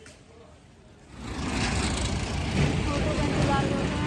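Loud rumbling noise that starts abruptly about one and a half seconds in: wind buffeting the phone's microphone, mixed with road traffic.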